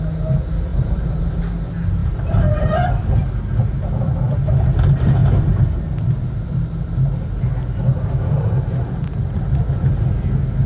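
Melbourne E-class low-floor tram running along street track, heard from inside: a steady low rumble of wheels and running gear.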